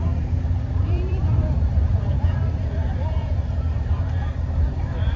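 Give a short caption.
Corvette V8 engines running steadily at low speed as the cars roll past in a slow procession, with faint crowd chatter over them.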